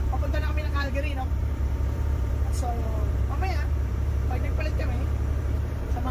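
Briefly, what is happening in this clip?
Steady low drone of a semi truck's engine and road noise heard inside the cab while driving on the highway, with people talking over it.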